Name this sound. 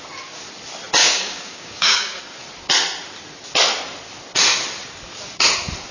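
footsteps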